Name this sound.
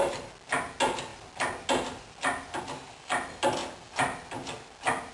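truck crane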